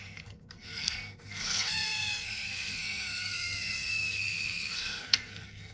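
A toy ambulance's spinning wheels whirr, falling slowly in pitch as they wind down, after being set spinning again about one and a half seconds in. A single sharp click comes near the end.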